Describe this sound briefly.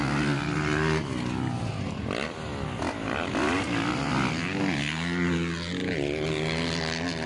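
Several motocross dirt-bike engines revving hard as the bikes race round the track, their pitch rising and falling again and again as riders open and close the throttle.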